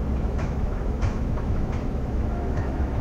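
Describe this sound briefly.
Computer keyboard keys clicking in an irregular run of single keystrokes as text is typed, over a steady low background hum and hiss.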